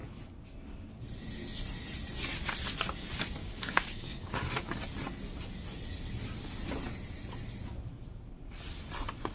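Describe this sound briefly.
Cardboard box packaging being handled by hand: a foam sheet, a folded paper manual and plastic wrap rustling and sliding, in long stretches of hiss-like rustling with scattered light taps and clicks.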